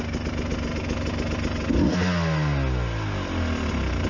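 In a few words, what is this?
motorcycle engine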